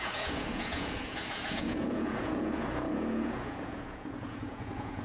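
Genuine Buddy scooter's four-stroke single-cylinder engine cranked over and firing up on a few puffs of carburetor cleaner sprayed into the intake. It runs loudest from about one and a half to three seconds in, then settles steadier and lower. It starts only on this external fuel, which shows that the missing piece in this no-start was the charge of fuel and air.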